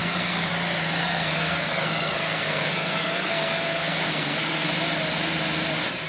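Super stock International tractor's turbocharged diesel engine running flat out under load as it pulls the sled, a steady low drone topped by a high whine. About six seconds in, the engine is shut off at the end of the pull, and the sound drops away with a falling whistle as the turbo winds down.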